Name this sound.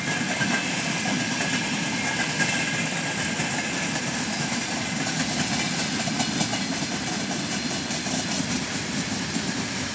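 freight train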